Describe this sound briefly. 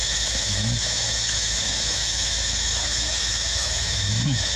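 Steady high-pitched drone of a forest insect chorus.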